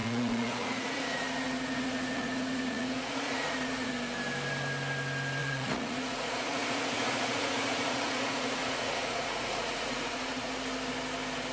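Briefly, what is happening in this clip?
Honda B16 four-cylinder engine running in a CRX on its first start after a new timing belt and water pump.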